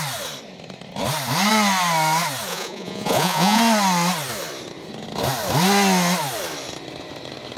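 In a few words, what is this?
chainsaw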